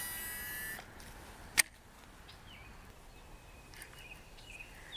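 Baitcasting reel's spool spinning as line pays out on a cast, a high whir that stops about a second in. A sharp click follows, and small birds chirp faintly after it.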